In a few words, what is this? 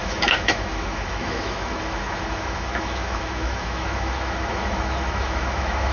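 clicks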